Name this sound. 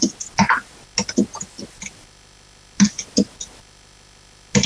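clicks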